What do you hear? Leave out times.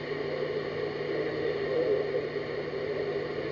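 Steady whirring noise with a low hum from a television broadcast's background sound, picked up off the TV set.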